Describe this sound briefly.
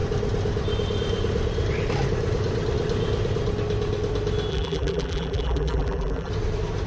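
Double-piston, belt-driven air compressor with a 2 HP single-phase electric motor running steadily: a constant mechanical hum.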